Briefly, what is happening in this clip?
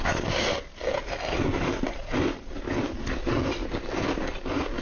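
Close-miked biting and crunching of frozen foam ice, a dense run of irregular crackles as pieces are bitten off and chewed.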